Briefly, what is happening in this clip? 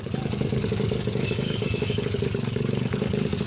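Several small single-cylinder dirt bikes, Kawasaki KLX 150s, chugging at low revs in a close, rapid beat as they climb a muddy, rutted hill.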